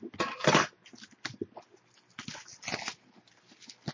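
Plastic shrink wrap being cut and pulled off a box of trading cards, crinkling and crackling in short irregular scrapes.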